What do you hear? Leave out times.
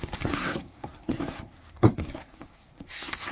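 A cardboard box and a sheet of paper rustling and scraping as an iPad is unpacked and handled, with a few light knocks.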